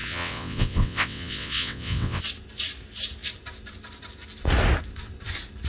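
Paintbrush stroking wet chalk paint and water along a wooden table edge in repeated soft swishes, with two sharp knocks about a second in and a short louder rustle near the end.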